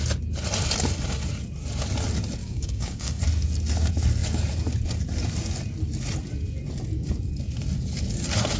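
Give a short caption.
Dry leaves and a burlap sack lining a nest rustling and crinkling as a hand moves among the eggs, on and off with brief pauses.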